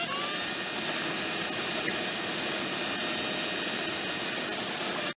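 Steady, loud rush of engine noise with a lot of hiss, of the jet-engine kind. It cuts off suddenly about five seconds in.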